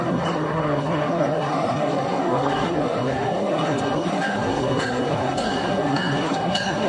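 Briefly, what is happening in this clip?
Caltrain diesel switcher locomotive passing close by at low speed, its engine running with the wheels clicking over rail joints in a steady rhythm.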